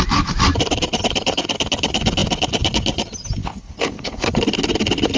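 Zucchini being rubbed quickly back and forth over a plastic mandoline's julienne blade: a fast, even rasping of about seven strokes a second. It pauses briefly a little after two and a half seconds in, two sharp knocks follow, then the rasping resumes.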